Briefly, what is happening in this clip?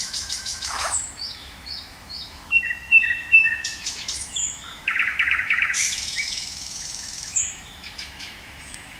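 Several songbirds singing in a forest.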